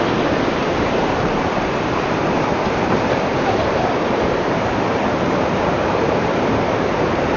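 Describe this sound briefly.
River water rushing steadily, a constant even roar with no breaks.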